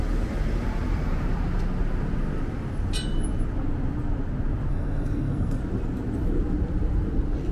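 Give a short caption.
Steady street traffic noise, heavy in low rumble.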